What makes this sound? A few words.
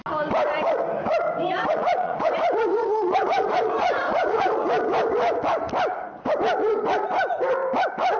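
barking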